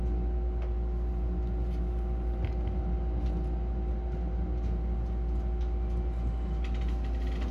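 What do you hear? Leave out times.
MTR Island Line M-Train (A258/A273) running, heard from inside the car: a steady low rumble with a constant hum of two tones.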